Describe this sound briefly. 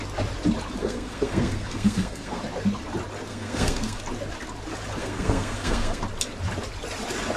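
Choppy water slapping against a small boat's hull, with wind noise and occasional sharp knocks as the boat rocks.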